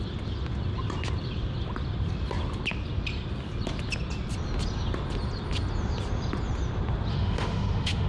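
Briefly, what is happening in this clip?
Tennis balls being struck by rackets and bouncing on the court during play.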